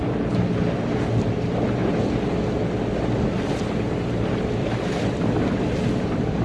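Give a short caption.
Outboard motor of an inflatable coach boat running steadily under way.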